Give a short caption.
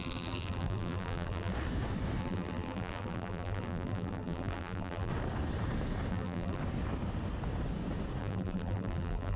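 Motorcycle engine running at cruising speed, heard from the rider's seat, with wind rushing over the microphone.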